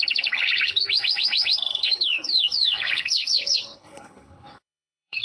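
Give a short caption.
Yorkshire canary singing.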